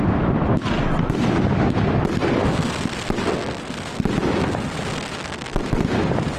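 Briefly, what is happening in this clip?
Display fireworks going off in quick succession.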